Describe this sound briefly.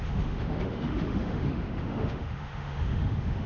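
Wind buffeting a microphone moving at road-bike racing speed: a steady, loud low rumble.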